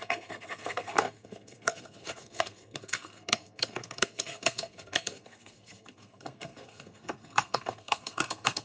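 Cardboard rustling and scraping as a strip is bent into a collar, with a handheld stapler clicking many times as it is fastened, the clicks coming thickest near the end.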